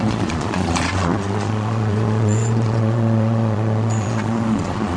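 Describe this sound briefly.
Hyundai Genesis Coupe 2.0's turbocharged four-cylinder engine driving under load through a manual gearbox.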